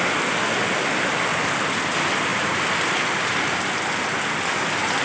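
Heavy monsoon rain pouring down steadily in big drops: an even, unbroken rushing hiss.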